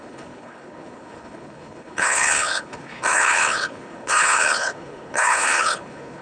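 Carrion crow cawing four times, about a second apart, each caw a little over half a second long.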